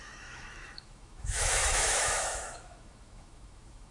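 One loud, deep human breath, starting suddenly about one and a half seconds in and fading away over about a second and a half.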